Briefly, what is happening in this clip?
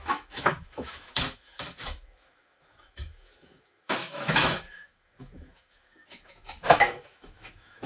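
Irregular knocks and clatters of wooden window trim and hand tools being handled and tapped while the jamb is fitted and checked for square.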